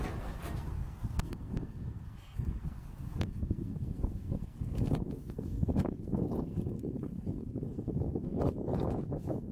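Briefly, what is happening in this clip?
Irregular knocks, thumps and rustling of items being moved about inside a corrugated-metal storage unit, over a steady low rumble.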